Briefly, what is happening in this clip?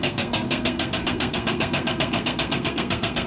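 Hydraulic rock breaker on a Volvo crawler excavator hammering rock in two long runs of rapid blows, over the excavator's diesel engine running steadily. It is splitting stone that is already cracked.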